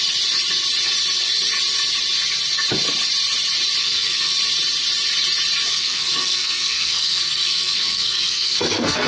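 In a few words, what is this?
knife cutting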